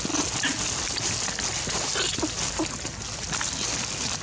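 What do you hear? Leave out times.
Plastic bag rustling and crinkling in irregular crackles as young macaques and a hand rummage through a backpack for food, with a few short, faint animal calls.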